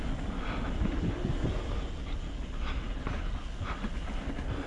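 Wind buffeting the action camera's microphone over the steady rumble and rattle of a mountain bike rolling fast down a dirt singletrack.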